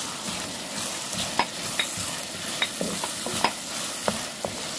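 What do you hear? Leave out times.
Chopped onions, chillies and curry leaves sizzling in oil in a clay pot, with a steady hiss and irregular sharp clicks as a wooden spatula stirs them. The cook puts the pot's crackling and bubbling down to the clay pot having been soaked in water first.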